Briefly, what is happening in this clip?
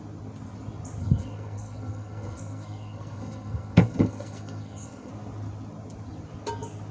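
A few scattered knocks and clanks.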